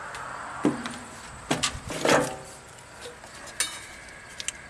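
A handful of light, sharp metal clicks and clinks, scattered about a second apart, as a test light's alligator clip and lead are handled and clipped on to ground the fuel gauge sender wire.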